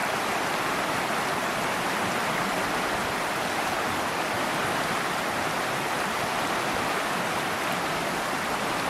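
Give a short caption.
Rapids of a wide, fast river rushing: a steady, even noise of moving water with no breaks.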